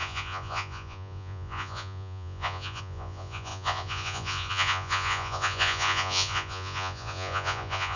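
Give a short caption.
Mechanical keyboard typing on stock Konpeitou switches in an FR4 plate with PBT keycaps: fast, continuous keystrokes with a few brief pauses.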